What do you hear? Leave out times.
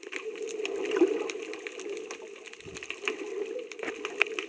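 Seawater heard through a camera under the surface.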